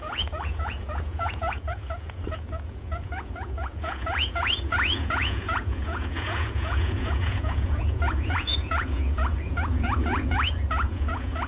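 Rabbit squeaking: short, sharply rising squeaks in quick runs of several a second, over a steady low rumble.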